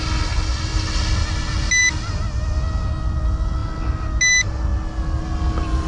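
Radio transmitter's low-battery alarm beeping, two short high beeps about two and a half seconds apart, warning that the helicopter's flight battery is nearly empty. Under it is the faint, wavering whine of the RC helicopter's brushless motor and rotor in the distance.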